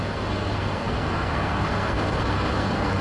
Soundscapes > Nature
040 BOTANICO AMBIENT BIRDS CITY 1
birds, ambient, city